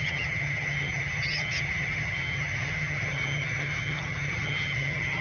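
Night chorus of frogs and insects: a steady high-pitched trill with frogs calling underneath, and a few brief rustles or clicks near the start and again about one and a half seconds in.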